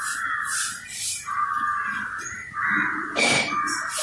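A bird calling in the background, a run of long rasping calls one after another.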